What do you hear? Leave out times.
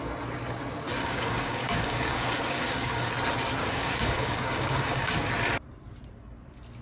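Food sizzling in a frying pan while a utensil stirs it, with a few sharp clicks.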